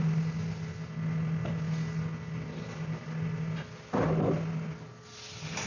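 Rubber floor squeegee dragged over wet tile, its blade giving a steady low hum that breaks off about four and a half seconds in. A sharp knock comes about four seconds in, and a brief swish follows near the end.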